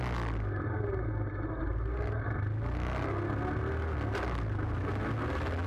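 ATV engine running under way, its note rising and falling with the throttle.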